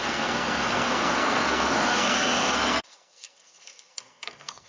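Noise inside a moving vehicle's cab: engine and road noise with wind rushing through an open window. It cuts off suddenly about three seconds in, leaving faint clicks and knocks of pliers on a water shutoff valve.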